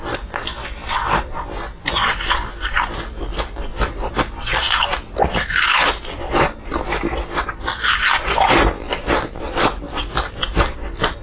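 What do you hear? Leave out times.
A person biting into and chewing frosty, waffle-shaped pieces of frozen ice: repeated crisp crunches, with several louder bites spread through and crackly chewing in between.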